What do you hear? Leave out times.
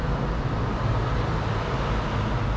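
Docklands Light Railway train heard from inside the car: a steady low rumble and hum.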